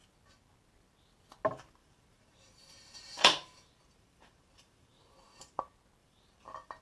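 A few separate light knocks and clicks from handling a motorcycle rocker box cover and its steel control cable, the loudest about three seconds in.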